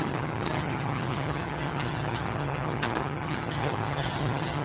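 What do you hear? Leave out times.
Chamberlain WD832KEVG garage door opener running and raising a sectional garage door: a steady motor hum with the rumble of the door travelling up its tracks, and a few light clicks.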